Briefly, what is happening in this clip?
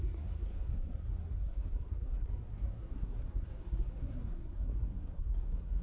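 Isuzu Elf minibus's diesel engine and road noise at speed: a heavy, steady low rumble with engine tones that shift up and down as it accelerates.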